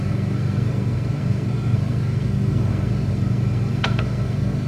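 Steady low mechanical hum of room equipment such as ventilation, with one short faint tick about four seconds in.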